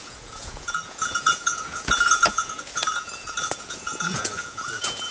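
A bell on a hunting pointer's collar jangling unevenly as the dog works through the undergrowth, with branches swishing and twigs snapping close by.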